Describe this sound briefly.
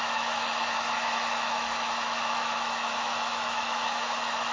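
Handheld blow dryer running steadily with a constant hum, heat-setting freshly airbrushed paint on a crankbait.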